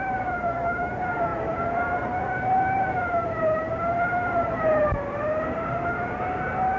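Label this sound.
foghorn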